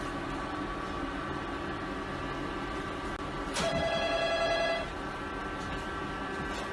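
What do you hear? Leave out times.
A steady background hum.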